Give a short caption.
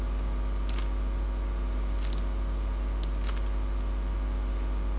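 Steady electrical hum and buzz from the recording setup, made of many fixed tones, with a few faint scattered clicks at the computer.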